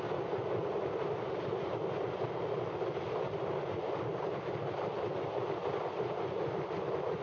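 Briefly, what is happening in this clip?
Loud, steady rush of wind and road noise from a motorcycle riding at highway speed.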